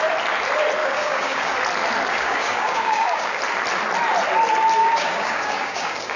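Audience applauding, with a few voices cheering above the clapping; the applause dies away near the end.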